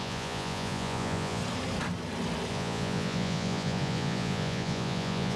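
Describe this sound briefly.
Thin slices of marinated flank steak sizzling in hot olive oil in a frying pan, a loud, steady hiss as more slices are laid in with tongs.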